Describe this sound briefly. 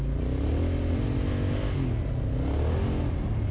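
Honda Africa Twin motorcycle engine running on a dirt road, with wind rushing over the microphone.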